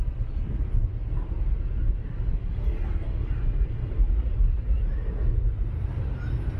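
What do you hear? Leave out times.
Double-stack intermodal container freight train rolling past at trackside.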